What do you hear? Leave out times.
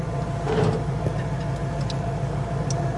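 Ford 7.5-litre (460) V8 of a 1977 Lincoln Continental idling steadily, running smoother now that its fuel problem is fixed, with a steady high whine over the engine note.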